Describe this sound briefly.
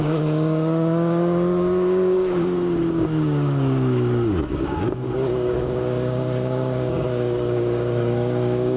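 BMW S1000XR's inline-four engine under way, the revs climbing and falling several times as the throttle is opened and closed.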